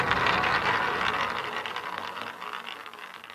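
Hissy, fading tail of the closing sting of a logo outro, dying away steadily and cut off to silence near the end.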